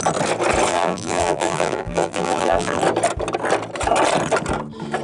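Hard plastic toy bread pieces scraping and clattering against each other and the plastic toy oven as they are pushed through its tunnel, a dense rasping rattle with many small knocks.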